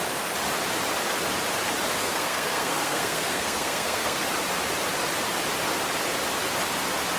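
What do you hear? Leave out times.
Waterfall and the rocky stream below it running: a steady, unbroken rush of falling water.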